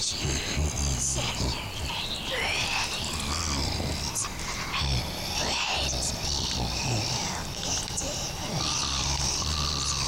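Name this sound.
voice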